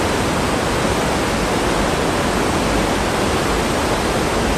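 Steady rushing of churning white water in a cruise ship's wake, stirred up by its azipod propellers.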